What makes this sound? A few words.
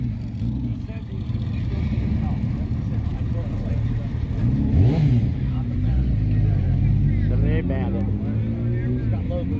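motorcycle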